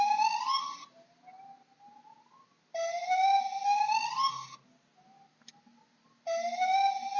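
Gibbon calling: three loud, long notes, each rising steadily in pitch, with fainter rising notes in the gaps between them.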